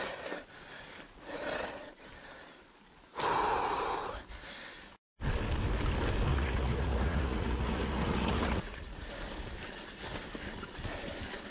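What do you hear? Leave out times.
Mountain bike rattling and clicking over a rocky trail.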